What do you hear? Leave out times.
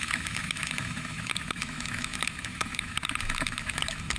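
Motorcycle riding on a rain-soaked road: a steady engine rumble and the hiss of tyres on wet asphalt, with frequent sharp ticks of raindrops hitting the camera.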